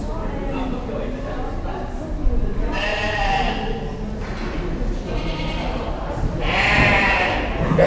Woolfest, Mitchell's Auction House, Cockermouth, Cumbria, UK - Sheep baaing at the start of the second day of Woolfest
This is the sound of the sheep in their pens at the start of day two of Woolfest. Woolfest is an amazing annual festival of sheep and wool where knitters can buy all manner of amazing woolly produce but also meet the shepherds and animals from whom these goods ultimately come. The festival is held in an enormous livestock auction centre, and the first and last comrades to arrive are the sheep, alpacas, and other friends with spinnable fleece or fibre. Their shepherds and handlers often camp on site and before the knitters arrive in their droves at 10am the pens are swept clean and the animals are checked over and fed. One of the shepherds explained that the sheep baa lots at this point in the day because each time a person walks by their pens they think they might be bringing food. You can also hear the swifts that roost in the roof of the auction mart, the rusty gates of the pens, the chatter of stall holders and somebody sweeping.
27 June 2015